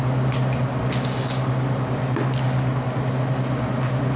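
Light handling noises as sealed trading card boxes and sticky notes are moved and set down on a table: a few short rustles and a sharp tap about halfway through, over a steady low hum.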